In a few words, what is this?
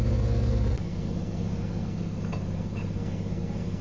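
motor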